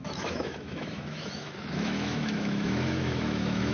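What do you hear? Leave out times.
An off-road rock crawler's engine revs up and down in repeated surges under load as the rig crawls its tyres over boulders.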